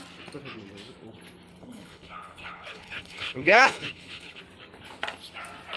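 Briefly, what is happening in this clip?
A dog giving short high-pitched cries.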